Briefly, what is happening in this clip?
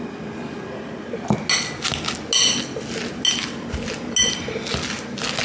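A metal potato masher and a wooden spoon knocking and scraping against a glass mixing bowl as cooked sweet potato is mashed and stirred.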